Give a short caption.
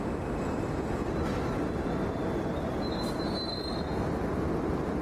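R160A subway train pulling into the station and slowing to a stop: a steady heavy rumble of wheels on rail.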